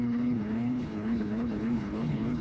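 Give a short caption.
Ski-Doo Summit X Expert Turbo snowmobile's turbocharged 850 two-stroke engine running at low revs.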